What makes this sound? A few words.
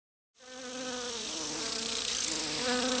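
insect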